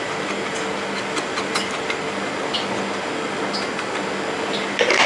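A hand working spices into meat in an earthenware cooking pot, with only a few soft ticks over a faint steady hum. About five seconds in comes a short burst of sharp clatter, the loudest sound.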